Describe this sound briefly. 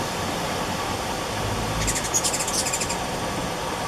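Ruby-throated hummingbird chattering.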